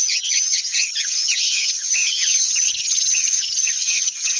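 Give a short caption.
Recorded swiftlet lure sound: a dense, unbroken chatter of high, rapid twittering chirps. It is a 'call' (panggil) recording layered in stereo with a 'roosting' (inap) recording, the kind played from a swiftlet nest house to draw the birds in to roost.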